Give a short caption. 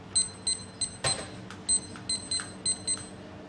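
Deck oven's keypad beeping as its buttons are pressed.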